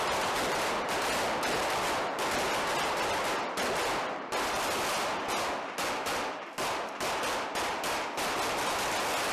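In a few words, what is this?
pistol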